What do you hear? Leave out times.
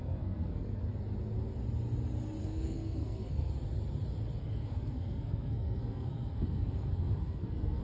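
Road noise inside a moving car's cabin.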